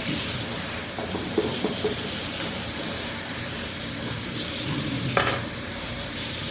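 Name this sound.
water tap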